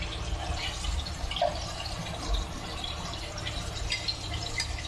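Pomfret pieces shallow-frying in hot oil in a nonstick pan: a steady sizzle with scattered crackles and pops. A couple of sharper clicks come near the end as a spatula works the fish in the pan.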